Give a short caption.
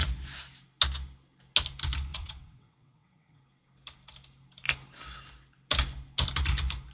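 Computer keyboard being typed in several short bursts of keystrokes with pauses between them, over a faint steady low hum.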